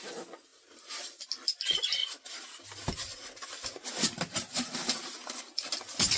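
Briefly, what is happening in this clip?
Utility knife cutting the packing tape on a styrofoam shipping box: irregular scraping strokes of the blade along the foam and tape, broken by sharp clicks.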